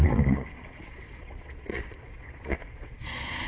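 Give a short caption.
Diver's scuba regulator underwater.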